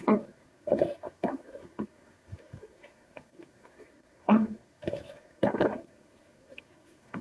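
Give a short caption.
Hands turning raw tuna steaks over on a paper plate to salt both sides: scattered soft taps and knocks.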